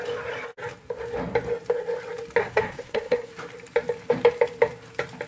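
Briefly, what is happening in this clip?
Egg sizzling in hot oil in a nonstick frying pan. After a brief break, a wooden spatula scrapes and knocks against the pan in quick, irregular strokes as the egg is scrambled, with a steady faint hum underneath.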